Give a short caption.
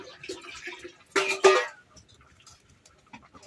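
Water splashing and sloshing in a plastic bucket as it is scooped out with a steel bowl, with metal clinks.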